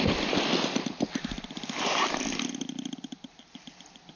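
Close handling of fishing line and a small jigging lure: rustling of a fleece glove and jacket sleeve for the first couple of seconds, then a run of small, irregular clicks as the lure and hook are worked in the fingers.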